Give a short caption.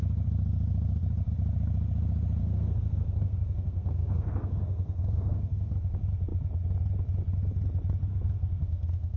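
2007 Harley-Davidson Softail Custom's Twin Cam 96 V-twin running under way.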